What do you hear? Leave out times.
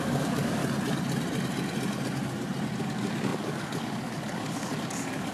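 Radial piston engines of WWII fighters, a Mitsubishi Zero and another warbird, running steadily as they taxi away, the drone slowly fading.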